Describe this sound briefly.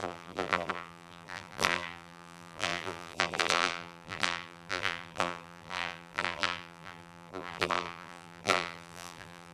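Hard plastic parts of a vegetable slicer and grater set being handled and knocked against a wooden tabletop.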